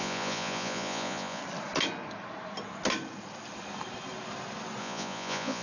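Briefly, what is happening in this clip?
Kone bridge crane's drive motor at the far end running quietly in forward and reverse, a steady low whir.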